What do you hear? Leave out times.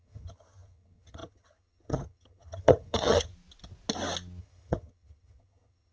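Shrink-wrapped cardboard blaster boxes being picked up, shuffled and set down on a granite countertop: a series of rustles, plastic crinkles and sharp knocks, with a low hum under the louder handling noises.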